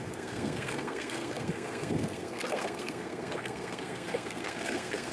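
Wind buffeting the microphone in small irregular gusts over a steady wash of river water lapping at the shore.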